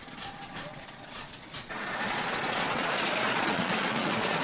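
Miniature steam locomotive passing: a few sharp clicks and knocks, then from about two seconds in a loud, steady hiss of escaping steam.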